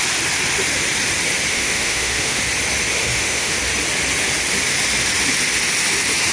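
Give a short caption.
Waterfall pouring into a pond.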